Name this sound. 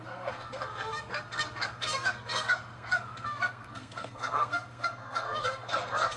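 goose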